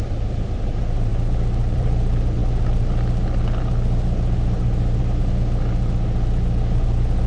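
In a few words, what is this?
aircraft engine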